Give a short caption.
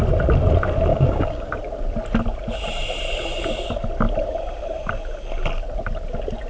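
Scuba diver breathing through a regulator underwater.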